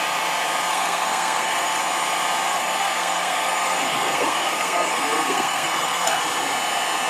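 Heat gun blowing hot air steadily over the cracked glass of a Samsung Galaxy S3, warming it to soften the adhesive before the glass is pried off; it cuts off near the end.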